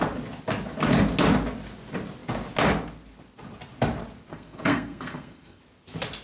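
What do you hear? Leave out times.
Hard plastic cabinet door being worked against the plastic cabinet frame as it is fitted into place: a string of irregular clacks and knocks.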